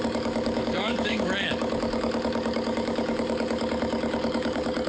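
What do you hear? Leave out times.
Small inboard marine diesel engine, freshly reassembled and on its first try, running at a steady idle with an even, rapid firing beat.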